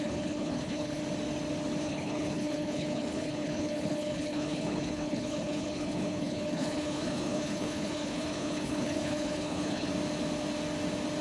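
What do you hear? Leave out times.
Francis Shaw K1 Intermix rubber mixer running its automatic mixing cycle on a dry test run: a steady electric drive hum with a constant tone.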